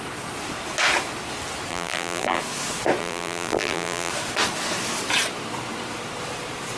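Sharp, irregular clicks and knocks, about seven of them over a few seconds, from a kitten's paws and claws striking the plastic floor tray and wire bars of a hamster cage as it rolls and kicks.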